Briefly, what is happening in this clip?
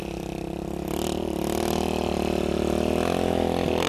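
Off-road vehicle's engine revving hard under load while dune-bashing up sand, rising steadily in pitch and growing louder.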